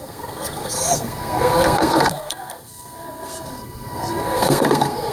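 Axial SCX10 RC crawler's electric motor and geartrain whining, the pitch wavering with the throttle as it crawls. The whine builds up, drops out about two and a half seconds in, then builds again, with a few sharp clicks.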